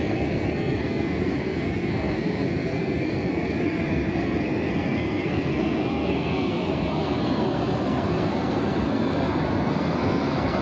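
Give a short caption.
Steamboat Geyser venting steam in its steam phase: a loud, steady rushing noise of steam pouring from the vent, unbroken throughout.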